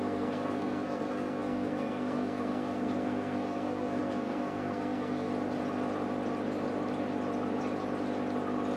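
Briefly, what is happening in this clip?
Aquarium aeration running steadily: air bubbling up from an airstone in the water over the constant hum of the air pump.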